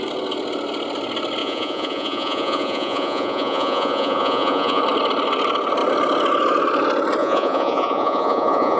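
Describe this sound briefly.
O gauge model Class 33 diesel locomotive running along garden railway track with a short goods train, giving a steady mechanical running sound.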